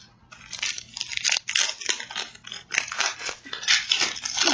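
Crinkly packaging being torn open and crumpled by hand off a notebook. It makes a rapid, irregular crackling that starts about half a second in.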